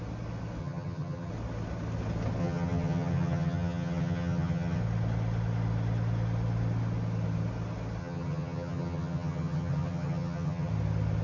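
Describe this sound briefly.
Peterbilt 379 semi truck's diesel engine running on the road.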